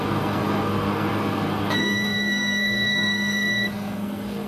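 Sharp double grill convection microwave oven running with a steady hum. About two seconds in, as its timer runs out, it gives one long beep of about two seconds, signalling that the cooking time is over. The sound cuts off suddenly near the end.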